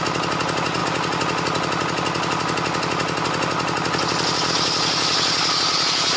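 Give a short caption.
Home-built bench circular saw with a 24-inch blade ripping a timber beam lengthwise, its drive engine running steadily underneath.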